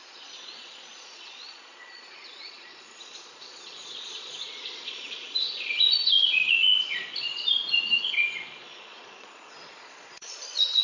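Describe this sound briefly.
Birds singing in three bursts of rapid, high chirps and trills, with quieter stretches of faint background noise between them.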